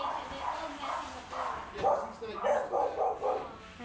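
An excited dog on a leash giving a run of short calls in the first couple of seconds. A person laughs in quick bursts near the end.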